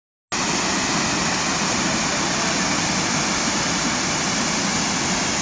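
Steady rush of water pouring over rocky cascades of a waterfall, starting about half a second in.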